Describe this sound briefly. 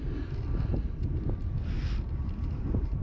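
Wind buffeting the microphone on a moving bike.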